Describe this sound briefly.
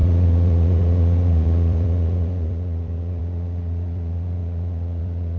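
Boeing 787-8 jet engines at taxi power: a steady low drone with held whining tones.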